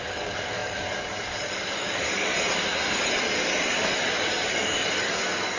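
Corded stick vacuum cleaner running steadily with a high whine, growing a little louder from about one and a half seconds in.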